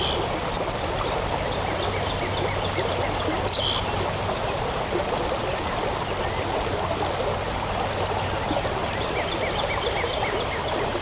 Kiefer Creek Bend, Ballwin, Missouri, USA - Kiefer Creek Bend
Evening recording at a bend in Kiefer Creek.
Missouri, United States